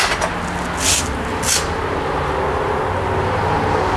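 Clink of a graphite mold and its metal clamp being fitted together: one sharp knock at the start, then two lighter clicks about a second in. A steady low hum runs underneath.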